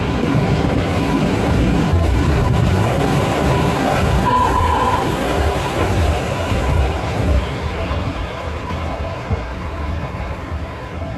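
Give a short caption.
Garden-scale model diesel trains running on outdoor track: a steady rumble and rattle of the locomotives and coaches rolling along the rails.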